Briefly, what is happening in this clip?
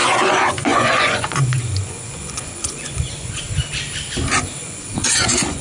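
A metal spoon stirs water into thick curry in a steel pan, making a few scraping strokes.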